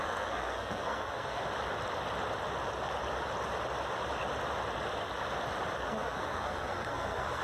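A shallow river flowing over rocks: a steady, even rush of moving water.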